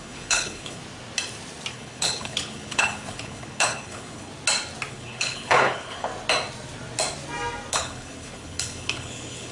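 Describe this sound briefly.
Metal potato masher clinking against a glass mixing bowl as boiled potatoes are mashed with spices, each stroke a sharp ringing clink.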